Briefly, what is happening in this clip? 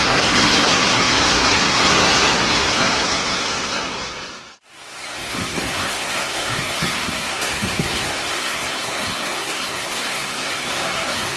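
Heavy monsoon rain pouring steadily.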